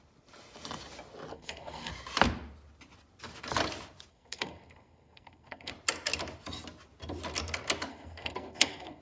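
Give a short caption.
A scroll saw being handled between cuts: irregular clicks and knocks from the blade clamp and upper arm, with the stacked birch plywood scraping and bumping on the saw table as the blade is threaded through the next pilot hole.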